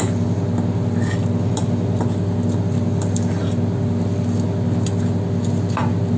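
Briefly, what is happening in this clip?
Fork crumbling feta cheese on a china plate: scattered light clicks and taps of metal on porcelain, a few sharper ones, over a steady low hum.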